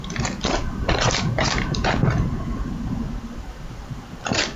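Plastic DVD cases handled and turned close to the microphone: faint clicks and crackles in a cluster over the first two seconds, then another about four and a half seconds in.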